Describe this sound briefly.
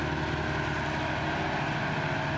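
Caterpillar excavator's diesel engine running steadily while it digs and swings loads into a dump truck.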